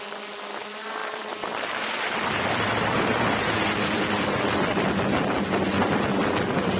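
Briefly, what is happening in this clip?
DJI Mavic 2 Zoom quadcopter's propellers humming steadily just above the microphone.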